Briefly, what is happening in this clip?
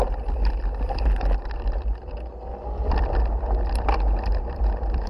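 Mountain bike ridden over gravel and dirt tracks, heard through a bike-mounted action camera: a steady loud rumble of wind and road buffeting on the microphone, with tyre noise and scattered rattling clicks from the bike.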